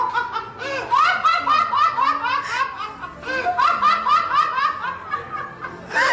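A person laughing hard: long runs of quick, high 'ha-ha-ha' bursts, broken by a few short pauses.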